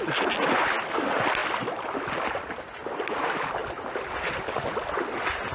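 Legs wading through shin-deep muddy water: continuous sloshing and splashing with each stride, with a sharp click about one and a half seconds in.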